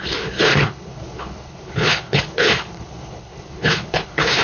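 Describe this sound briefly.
Hands rubbing margarine into self-raising flour in a plastic mixing bowl, working it to a fine crumb for scone dough.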